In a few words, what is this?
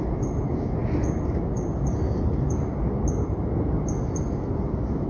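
bird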